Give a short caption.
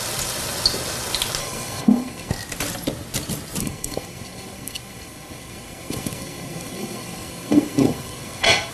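Potato balls deep-frying in very hot lard in a pan, a steady sizzle, with scattered clicks and knocks of a metal spoon against the pan.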